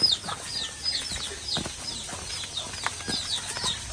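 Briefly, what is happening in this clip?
A bird peeping.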